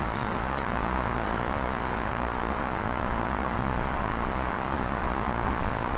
Recording in front of two bars that are now closed (Dirty Onion and Thirsty Goat), the local area is much quieter, windy, and isolated. This is five days after the new Lockdown 2 in Belfast started.